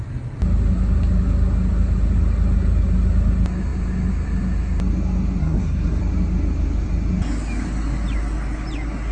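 Steady low rumble of a car driving, heard from inside the cabin: engine and tyre noise. It starts abruptly about half a second in.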